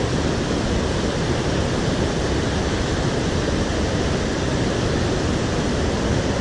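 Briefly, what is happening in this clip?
Rushing water of a mountain stream pouring over a small waterfall and cascades, a steady loud hiss.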